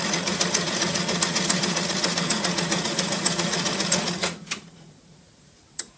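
Electric home sewing machine stitching a seam through layered quilting cotton, running at a steady speed with rapid, even needle strokes. It stops about four seconds in with a couple of sharp clicks, and one faint click follows.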